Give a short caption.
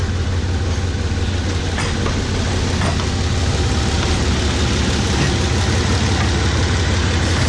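GE diesel-electric shunting locomotive (Thai Railway GEK class No. 4011) running at low speed with a steady low engine drone as it hauls passenger coaches.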